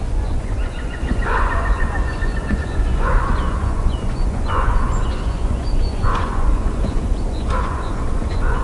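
Slow footsteps going down snow-dusted wooden stair treads, a crunching scuff about every second and a half. Faint short, high bird chirps sound now and then.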